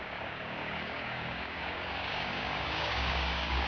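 Propeller aircraft engines droning, growing steadily louder, with a deep rumble coming in about three seconds in.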